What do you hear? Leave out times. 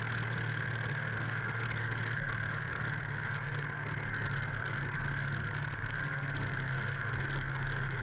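Leyland tractor's diesel engine working hard under full load in a tractor pull, heard right beside its open vertical exhaust stack.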